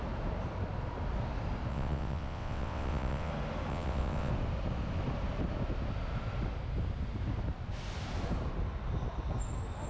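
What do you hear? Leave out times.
Bus running, a steady low engine and road rumble.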